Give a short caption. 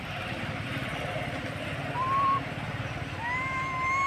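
Baby macaque giving short, arched coo calls again and again, some brief and single, a few longer.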